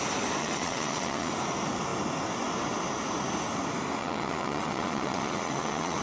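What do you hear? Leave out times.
Handheld gas torch flame running with a steady hiss as it heats a fluxed, threaded copper fitting for soldering.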